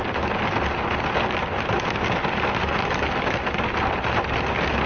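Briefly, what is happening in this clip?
Heavy rain falling on a minivan's roof, heard from inside the van: a steady hiss with many separate drop taps.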